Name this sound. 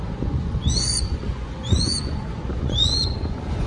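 hawk chick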